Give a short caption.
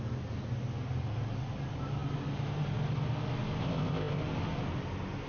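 Low, steady background rumble with no speech over it.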